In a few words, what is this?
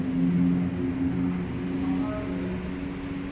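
machine hum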